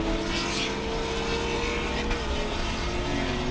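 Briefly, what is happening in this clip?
Car engine at full throttle, its revs climbing quickly, heard from inside the cabin.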